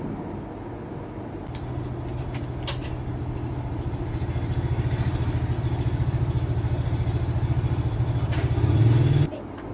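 An engine running with a low, rapid pulse that grows steadily louder, then cuts off suddenly near the end. A few sharp clicks come near the start.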